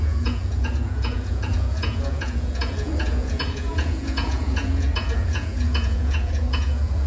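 Wall clock ticking quickly, about three ticks a second, as its hands spin forward. A steady low hum runs underneath.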